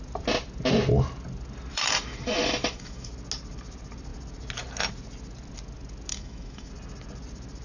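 Loose plastic Lego pieces clattering and clicking as they are handled and sorted. The loudest is a sharp rattle about one and a half seconds in, followed by a brief shuffle, then scattered small clicks.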